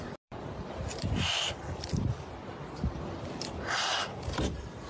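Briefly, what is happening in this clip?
Two frightened kittens hissing defensively.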